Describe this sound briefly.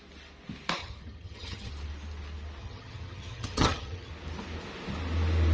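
Cardboard carton being opened by hand.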